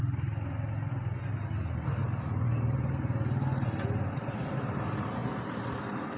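A motor vehicle engine running nearby, a steady low drone that drops away about four seconds in, leaving a softer background hum.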